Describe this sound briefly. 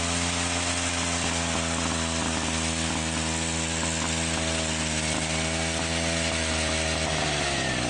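Small gasoline engine of a mini rice and wheat reaper running steadily at high speed.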